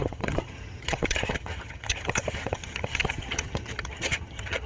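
Three-week-old pit bull puppies scuffling and squirming over each other on a blanket: irregular rustling, scratching and soft clicks.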